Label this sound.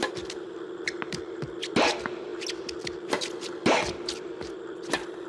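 tennis ball machine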